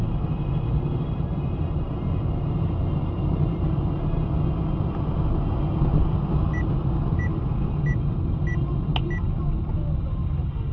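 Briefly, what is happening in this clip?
A car driving, heard through a dashcam: a steady low rumble of engine and road.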